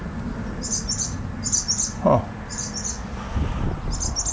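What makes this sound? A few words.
bird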